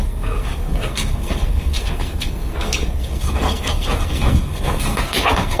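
Pit bull–type dogs playing at chasing a swung rope toy, making short excited whines and yelps that get louder about five seconds in. Quick clicks and scuffs run throughout, from their claws on the tiled floor.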